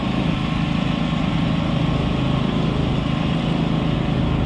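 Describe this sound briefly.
Stock garden tractor's engine running steadily under load as it drags a weighted pulling sled along a dirt track, heard from the sled behind it.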